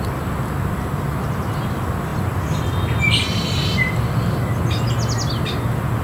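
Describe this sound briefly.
Small birds chirping and trilling in scattered bursts over a steady low background hum.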